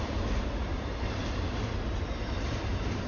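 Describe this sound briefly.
Enclosed autorack freight cars rolling past close by at speed: a steady, loud rumble of steel wheels on rail, with a running stream of clicks and clanks from the wheels and the car bodies.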